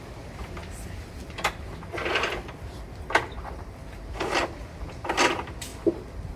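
Sash cord being pulled through the pulley wheels of a traditional sash and case window: a series of short rubbing and scraping sounds, with sharp clicks about one and three seconds in.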